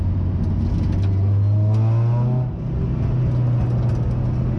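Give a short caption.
Race car engine heard from inside the car on track.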